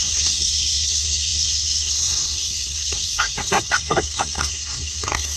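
Steady high-pitched outdoor woodland ambience with a low hum beneath. A quick run of short crackles and clicks, about three to four and a half seconds in, is the loudest sound.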